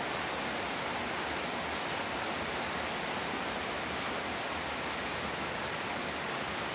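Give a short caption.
Heavy rain pouring onto standing floodwater: a dense, steady hiss of drops striking the water surface.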